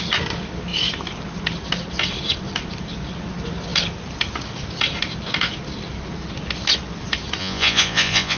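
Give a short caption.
Knitting needles clicking and tapping against each other as stitches are knitted: faint, sharp, irregular clicks over a faint low hum.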